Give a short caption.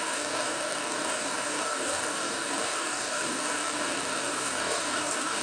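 Bathroom sink tap running steadily while warm water is splashed onto the face to rinse off face cream, with light splashes throughout.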